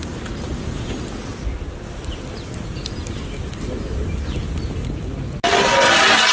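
A large aluminium cooking-pot lid is lifted off the pot, giving a sudden short rush of metal scraping on the rim, under a second long, near the end. Before it there is only a faint low rumble.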